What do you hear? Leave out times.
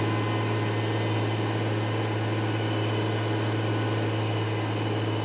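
IH 3788 2+2 tractor's turbocharged six-cylinder diesel running steadily under load as it pulls a chisel plow, heard from inside the cab.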